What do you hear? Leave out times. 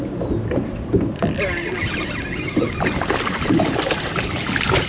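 Water lapping and slapping against the hull of a small fishing boat, with wind on the microphone.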